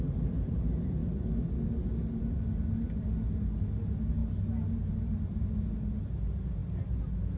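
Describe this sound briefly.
Cabin noise of an Embraer E190 rolling on the runway: a steady, loud, deep rumble from its GE CF34-10E turbofans and the wheels.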